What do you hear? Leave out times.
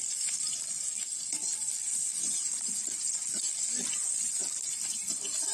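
Chopped onions frying in hot oil in a metal wok: a loud sizzle that slowly dies down.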